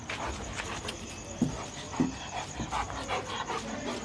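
Two dogs play-fighting, making short low vocal noises, two of them louder about a third and halfway through.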